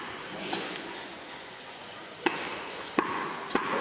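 A butcher's cleaver chopping goat meat on a wooden block: three sharp knocks in the second half, each less than a second apart.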